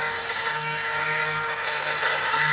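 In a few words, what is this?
lint remover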